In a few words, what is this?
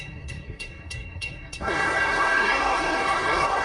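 crossing bell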